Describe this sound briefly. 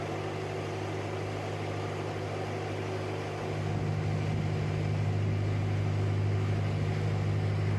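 Boat engine running steadily under way.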